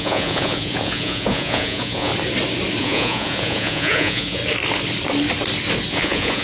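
Handling noise from a zippered gimbal carrying case: light rustling and scattered sharp clicks as a hand works the case lid's mesh pocket and pulls paper instructions out of it.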